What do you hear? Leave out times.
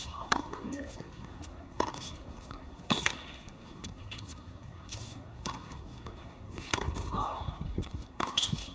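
Tennis balls being struck by rackets and bouncing on a hard court.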